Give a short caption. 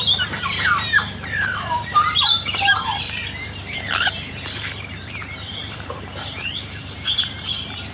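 Rainbow lorikeets calling: short high-pitched chirps and screeches scattered throughout.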